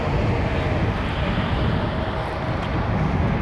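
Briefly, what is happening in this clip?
Airbus A350-1000's Rolls-Royce Trent XWB turbofans running at taxi power as the airliner rolls slowly and turns: a steady jet whine over a low rumble, its pitch drifting gently as the aircraft swings round.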